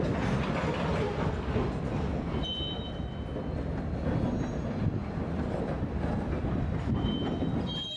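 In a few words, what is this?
freight train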